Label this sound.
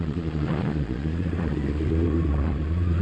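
motorcycle engine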